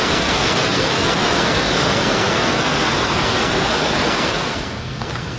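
Ladder Creek Falls rushing fast: a steady rush of falling water, which drops off somewhat about five seconds in.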